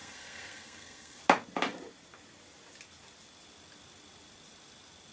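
Two sharp clicks about a third of a second apart, from a small hard object being handled, over faint hiss.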